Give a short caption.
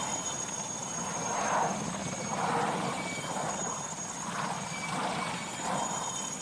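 Large helicopter running with a high turbine whine over rotor and engine noise.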